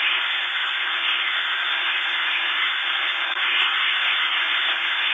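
Steady, unbroken hiss of TV-style static noise.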